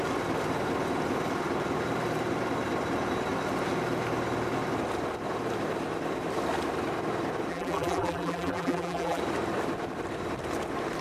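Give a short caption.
Riverboat's engine running steadily under way: a continuous low drone with a steady hum that does not change.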